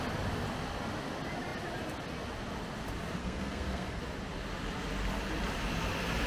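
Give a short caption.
Town-centre road traffic.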